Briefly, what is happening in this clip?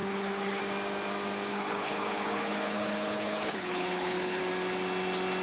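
Renault Clio Cup race car's turbocharged 1.6-litre four-cylinder engine at full throttle, heard inside the cabin.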